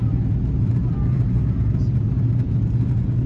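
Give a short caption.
Steady cabin noise inside an Airbus A330 airliner on its descent: the low, even drone of the engines and the airflow past the fuselage, with a faint low hum under it.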